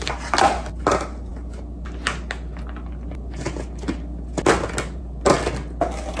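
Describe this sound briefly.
Irregular clicks and knocks of a spatula and serving spoon tapping against plastic meal-prep containers as cooked chicken pieces and rice are portioned into them.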